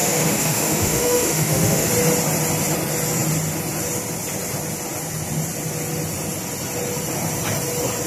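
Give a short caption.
Concrete batching plant machinery running: a steady mechanical hum with a high hiss and a faint steady whine.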